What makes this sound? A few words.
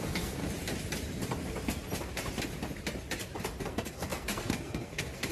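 train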